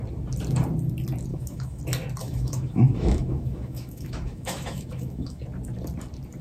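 Close-up eating sounds of people eating chicken wings: chewing with small wet mouth clicks and lip smacks, and one short louder sound about three seconds in.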